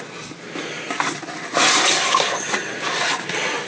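A white cardboard product box being handled: faint rustling and scraping of card with a few small clicks, louder from a little under two seconds in.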